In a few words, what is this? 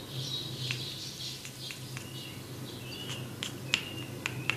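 clicks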